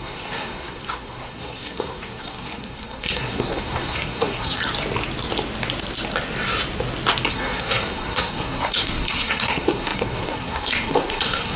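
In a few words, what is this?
chewing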